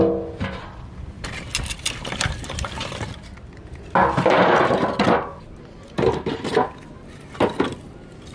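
A metal basin set down on the ground rings briefly, then split firewood sticks clatter against each other and the basin as they are dropped into it by the armful and stacked. The loudest clatter comes about three and a half seconds in, with a few smaller knocks after it.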